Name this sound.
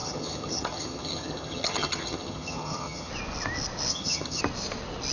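birds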